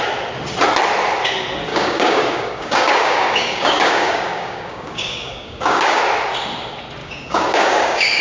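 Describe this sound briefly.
Squash rally.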